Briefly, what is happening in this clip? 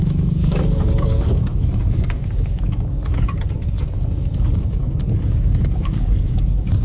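Low, steady rumble of a moving vehicle mixed with wind noise on the microphone.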